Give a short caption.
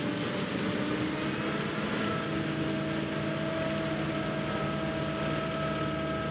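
John Deere 8500i self-propelled forage harvester running under load while chopping maize: a steady heavy engine drone with several high, steady whines over it. A tractor hauls a silage wagon alongside.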